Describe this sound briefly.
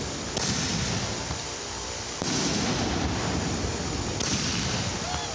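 Excalibur 1.75-inch canister shells, fused to fire one after another, launching and bursting.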